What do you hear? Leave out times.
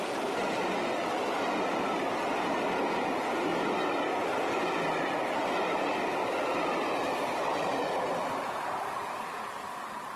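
A steam-hauled passenger train, an LNER Peppercorn A1 Pacific locomotive with its coaches, passing close by on the rails.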